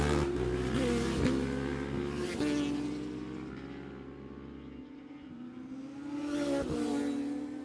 Scarborough, UK - motorcycle road racing 2017 ... 1000cc ...
1000cc practice ... even numbers ... Bob Smith Spring Cup ... Olivers Mount ... Scarborough ... open lavalier mics clipped to sandwich box ...
22 April 2017